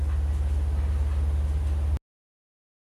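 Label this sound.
hum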